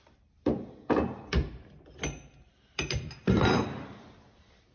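Metal knocks and clanks as a lever-type pipe bender is opened and a freshly bent 15 mm copper pipe is taken out and set down on wooden floorboards. There are about six sharp knocks, the loudest about three and a half seconds in, with a short ring after it.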